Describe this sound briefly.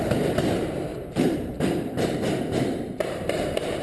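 Repeated thuds and sharp knocks in a paintball game, close to a player's body-worn camera, over a steady dense din.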